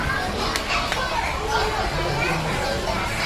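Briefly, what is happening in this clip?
Indistinct background chatter of shoppers, with high children's voices among it, running steadily and not close by.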